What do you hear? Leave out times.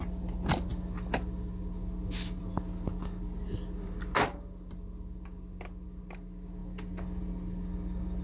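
Technics SL-10 linear-tracking turntable being handled while its platter spins.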